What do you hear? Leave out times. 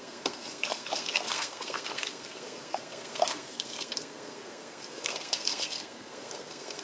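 Soaking solution dripping and trickling back into a stainless steel bowl as soaked locs are squeezed out, with scattered small splashes.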